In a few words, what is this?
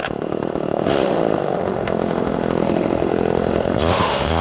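chainsaw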